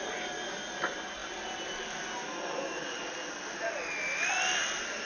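Electric micro RC helicopter (Twister Sport) in flight: a thin, high-pitched whine from its motor and rotors. Its pitch dips and rises again and it swells in level about four seconds in.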